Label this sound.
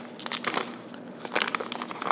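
paper wrapper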